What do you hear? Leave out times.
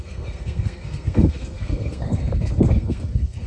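Wind buffeting the microphone.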